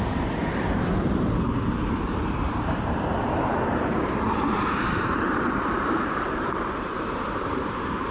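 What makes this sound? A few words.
road traffic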